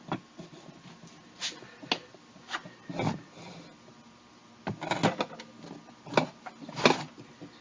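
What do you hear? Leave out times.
Camera handling noise: scattered clicks and knocks.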